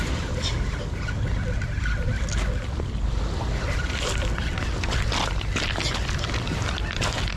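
Wind on the microphone: a steady low rumble, with scattered sharp clicks and knocks, more of them in the second half.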